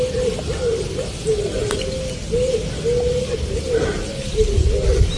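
Pigeons cooing faintly in a steady run of short low coos, with a couple of sharp clicks about one and a half seconds in and near the end.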